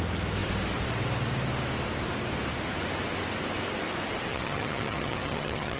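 Heavy rain pouring steadily onto a wet, flooded concrete street, a dense, even hiss. A low hum under it fades out about two seconds in.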